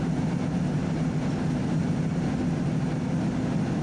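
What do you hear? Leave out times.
Fire engine's powered overhead ladder rack running as it lowers the ladders from the roof down to the side of the truck: a steady, loud mechanical hum that holds one pitch throughout.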